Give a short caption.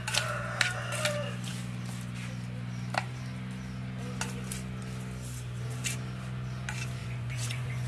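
Chopsticks clicking and tapping against an aluminium bowl as fish are turned in their salt and lemongrass marinade.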